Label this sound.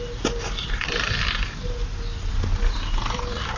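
bird bathing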